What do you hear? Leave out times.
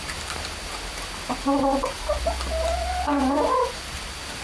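Domestic hens calling faintly.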